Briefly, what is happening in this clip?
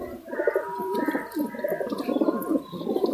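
A flock of domestic pigeons cooing, many low calls overlapping.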